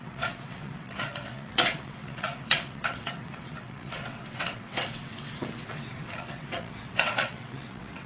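Irregular light clicks and clinks from handling the plastic-sheathed ultrasound probe and instruments, about ten over several seconds, over a steady low hum of medical equipment.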